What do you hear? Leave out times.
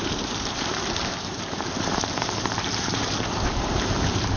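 Garden hose water spraying onto a hot, freshly quenched 4140 steel anvil block, splashing and steaming as it cools the block down.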